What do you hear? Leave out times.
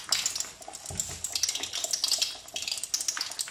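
Gram-flour-battered potato slices deep-frying in hot oil in a karahi: steady sizzling with dense, irregular crackling and popping.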